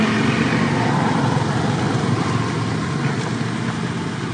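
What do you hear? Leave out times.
Steady road traffic noise.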